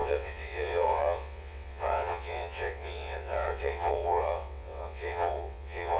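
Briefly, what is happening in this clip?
A voice received over a 2-metre amateur radio transceiver's speaker: thin, narrow-band speech in several phrases with short pauses, over a steady low hum. It is a station answering a simplex-net call.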